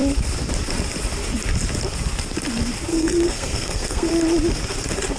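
Skis sliding over groomed snow, a steady low rumble with scattered scrapes. A few brief low wavering tones sound over it, about half a second in and again around three and four and a half seconds.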